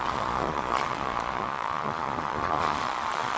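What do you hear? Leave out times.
Ice hockey play heard through a skating referee's helmet microphone.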